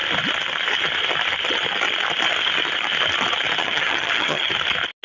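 Heavy rain falling steadily, an even loud hiss. It breaks off for a split second near the end at an edit, then resumes.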